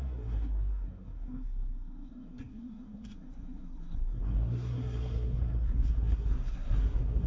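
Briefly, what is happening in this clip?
Car running, heard from inside the cabin: a quieter stretch with a steady low hum.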